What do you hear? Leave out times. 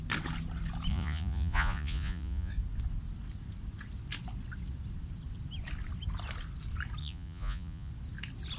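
Shallow muddy water sloshing and splashing in short, separate bursts as hands work in it to set a wire-mesh fish trap, with small high chirping calls in the background.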